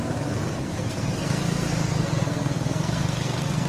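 A motor engine running steadily nearby, a constant low rumble with no change in pitch.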